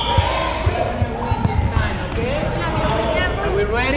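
Soccer balls thudding on a hardwood gym floor as young children kick them, a run of quick, irregular thumps that echo in the hall, with children's voices over them.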